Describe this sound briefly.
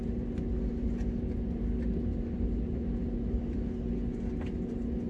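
Airbus A320neo cabin noise while taxiing at low engine power.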